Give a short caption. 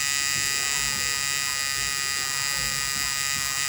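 Tattoo machine with a cartridge needle buzzing steadily as it inks skin, a loud, even, high-pitched hum that does not change.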